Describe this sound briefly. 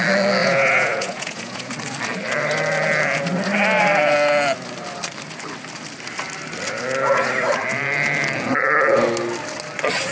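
A large flock of sheep on the move, bleating again and again. The wavering calls come one after another and sometimes overlap.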